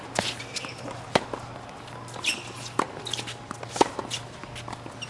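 Tennis rally on a hard court: racket strikes and ball bounces as a string of sharp pops, roughly one a second.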